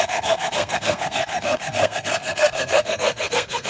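Red-handled hand saw cutting through a wooden branch braced on a log stump, with fast, even back-and-forth strokes that stop just after the end.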